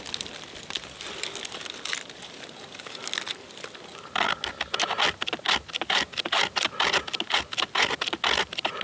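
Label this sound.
tinder fire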